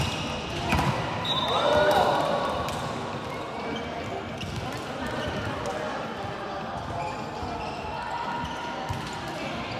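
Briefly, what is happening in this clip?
Indoor volleyball play echoing in a large sports hall: the ball being struck a few times, short high squeaks of sneakers on the court floor, and players' voices calling out.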